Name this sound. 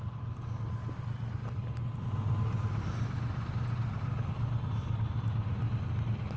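motorcycle engine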